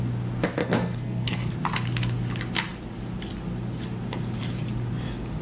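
A metal fork clicking and scraping against a bowl as food is stirred and mixed, with the sharpest clicks in the first three seconds, over a steady low hum.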